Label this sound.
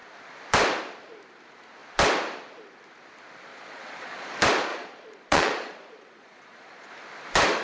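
rifle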